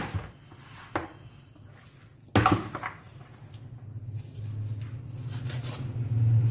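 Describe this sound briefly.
Knife and hands knocking and clattering against a plastic basin while trimming a raw leg of mutton.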